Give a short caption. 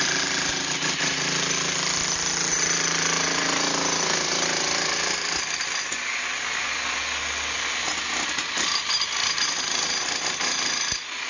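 Handheld demolition hammer breaking up reinforced concrete, a continuous rapid hammering.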